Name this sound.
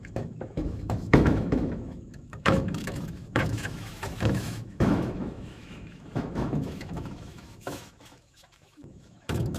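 knocks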